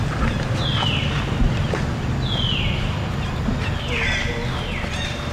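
High animal calls, each about half a second long, dropping in pitch and then levelling off, heard four times with the last two close together. A few faint clicks and a steady low background rumble run underneath.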